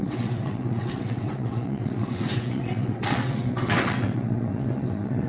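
A steady low hum of room noise, broken by a few brief noises about three seconds in and again near the end.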